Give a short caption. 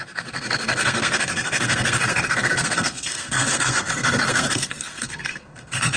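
Wood being worked with a tool in fast, even strokes: three runs of quick rhythmic rasping, each stopping briefly.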